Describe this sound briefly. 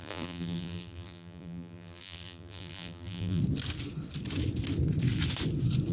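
Dry pine needles and dead leaves crackling and rustling as they are disturbed, with irregular sharp clicks.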